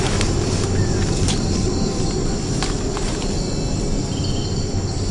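Rainforest insects chirring steadily in high, even tones, with a few scattered rustles and crackles of leaves and stems being handled close by.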